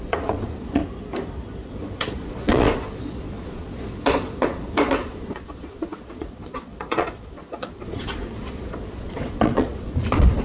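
Scattered knocks and clicks of a Polaris Sportsman 570's hard plastic front storage lid and its aluminum repair hinges being handled and fitted onto the machine, with the loudest knock about two and a half seconds in.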